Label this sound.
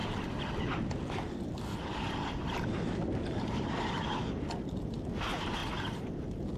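wind and water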